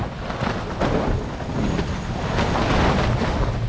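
Wind buffeting the camera microphone in heavy, uneven gusts over rushing and splashing water, from a sportsboat sailing fast under spinnaker.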